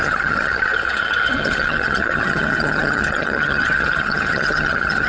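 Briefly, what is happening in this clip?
Underwater sound picked up by a diver's camera: a steady, unbroken high hum over a hiss of water and bubbles.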